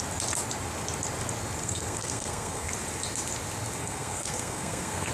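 Batter-coated onion rings frying in a skillet of hot oil: a steady sizzle with scattered small pops and crackles.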